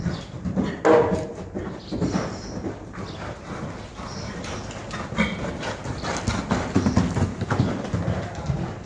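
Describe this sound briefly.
Hoofbeats of a ridden horse on an indoor arena's dirt footing, growing louder in passes as the horse goes by.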